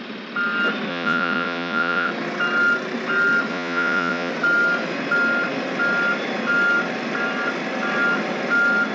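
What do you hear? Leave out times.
Soil compaction roller working over loose crushed rock.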